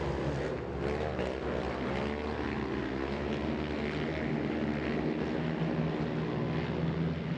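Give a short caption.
Several speedway racing quads' engines running hard as the quads race round the track, the mixed engine notes rising and falling together through the corners and straights.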